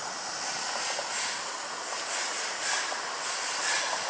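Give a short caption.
Distant approaching Amtrak passenger train.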